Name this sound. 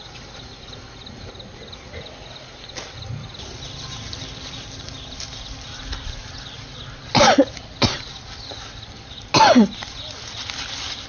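cough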